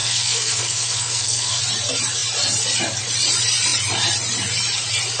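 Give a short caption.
Dried fish sizzling in hot oil in a steel pan, while a wooden spatula stirs and scrapes against the pan.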